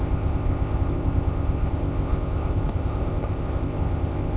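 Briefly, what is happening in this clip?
Motorcycle engine running steadily at cruising speed, with wind rush.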